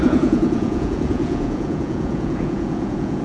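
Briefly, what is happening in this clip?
Electric train running slowly along the platform and braking to a stop, its rolling sound fading away.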